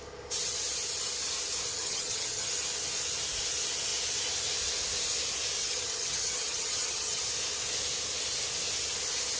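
Compressed-air spray gun spraying a light coat of black paint as a patina over gold on a carved wooden furniture piece: a steady, even hiss that starts about half a second in and cuts off shortly before the end.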